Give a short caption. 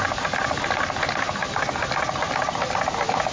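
Homemade single-cylinder spark-ignition petrol engine.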